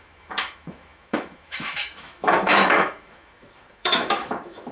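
A plywood board being handled and slid on an OSB workbench: a string of short knocks and scrapes, the loudest about three seconds in. About four seconds in, a metal combination square is set on the board with a clink and scrape.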